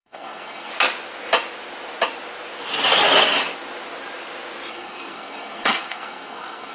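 A few sharp clicks or knocks over quiet room tone: three light ones close together, a brief soft hissing rustle, then a single louder click near the end.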